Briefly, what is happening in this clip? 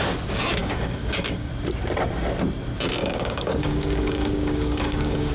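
Small clicks and handling noises of a cable being fastened to a car's wiring harness with a plastic zip tie.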